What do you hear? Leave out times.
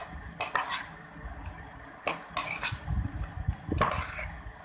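Steel spoon stirring and mashing chopped vegetables into a wet potato-and-egg mixture in a bowl: irregular clinks and scrapes of the spoon against the bowl.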